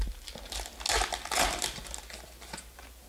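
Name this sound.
foil wrapper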